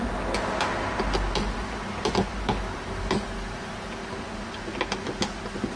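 Budgerigars clicking and tapping on a wooden play stand and its hanging toys: irregular sharp clicks, in two loose clusters, of beaks pecking and feet gripping on wood and plastic.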